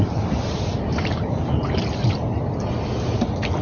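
Rowboat oars dipping and pulling through calm water, with water splashing and dripping off the blades in short splashes about once a second, over a low steady rumble.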